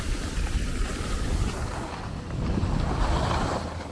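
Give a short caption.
Wind buffeting the handheld camera's microphone as a constant low rumble, over the hiss and scrape of skis sliding on packed snow that swells and fades with the turns.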